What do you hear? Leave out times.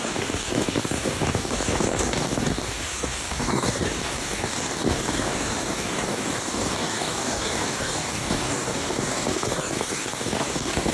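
Steady rain falling: an even hiss made of many close, fine drop ticks that keeps on without a break.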